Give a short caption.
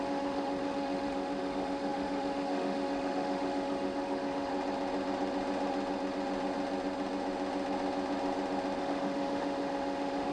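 8mm cine projector running: a steady mechanical whirr and clatter with a constant hum.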